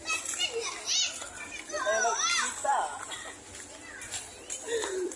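High-pitched children's voices calling and squealing over general chatter, with the loudest squeals about a second in and again around two to two and a half seconds in.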